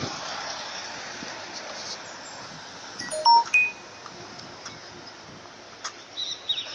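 Open-air ambience with a steady high hiss, and a brief loud ringing clink about three and a half seconds in, followed by a few short high chirps near the end.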